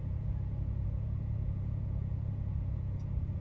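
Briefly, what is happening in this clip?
Car engine idling in traffic: a steady low rumble.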